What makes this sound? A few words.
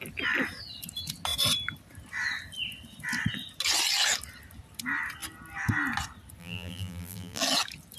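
water pouring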